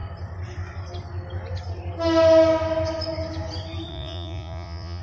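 Diesel locomotive horn of the approaching train sounding one held note for about a second, over a steady low rumble, with birds chirping faintly.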